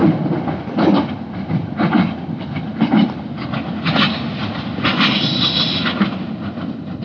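Intercity passenger train running away over jointed track: its wheels clack over the rail joints about once a second over a rumble that slowly fades. A short high-pitched metallic ring from the wheels on the rails comes about five seconds in.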